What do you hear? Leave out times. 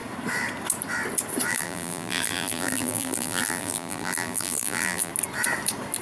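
Calf suckling at a cow's udder.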